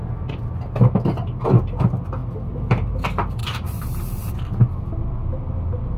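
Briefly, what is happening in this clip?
Aerosol spray paint cans being handled, with several sharp knocks and clacks of the cans.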